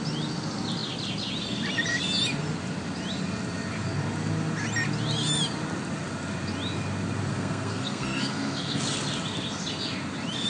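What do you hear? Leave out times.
Eurasian coot chick calling.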